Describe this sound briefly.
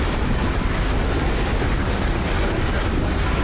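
Loaded coal hopper cars rolling past at steady speed: continuous noise of steel wheels on the rails, unchanged in level throughout.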